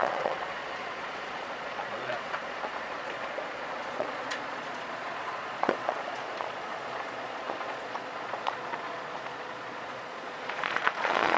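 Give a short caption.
Gravel crunching and crackling under a pickup truck's tyres as it moves over a gravel driveway.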